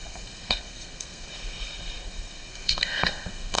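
A few clicks of a computer mouse over quiet room tone: faint ones about a second in, and one sharper click about three seconds in.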